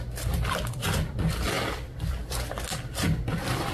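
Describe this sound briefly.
Slime being squeezed and stretched by hand, giving a dense, irregular run of sticky clicks and small pops from trapped air bubbles.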